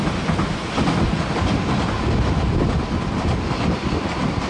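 Nagoya Municipal Subway Higashiyama Line train running past on an open-air surface section, a steady rumble of wheels on rail.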